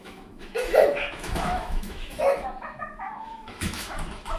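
A battery-powered toy puppy on a leash giving a string of short, high yipping barks, about half a dozen in all.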